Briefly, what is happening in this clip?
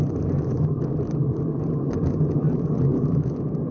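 Subaru rally car's flat-four engine running hard at speed, heard from inside the cabin as a steady loud drone, with gravel noise from the tyres crackling irregularly over it.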